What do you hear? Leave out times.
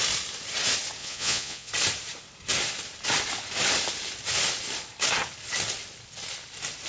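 Digging around a bamboo shoot in forest soil and dry leaf litter.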